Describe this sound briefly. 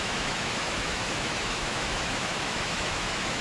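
Waterfall pouring over rock, heard from inside the falling water and spray: a loud, steady rush.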